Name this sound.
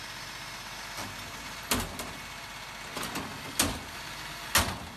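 rubbish truck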